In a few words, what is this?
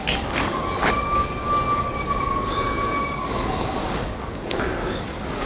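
insects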